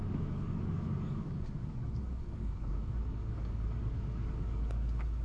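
Steady low drone of a truck's engine and tyres heard from inside the cab while driving on a wet road.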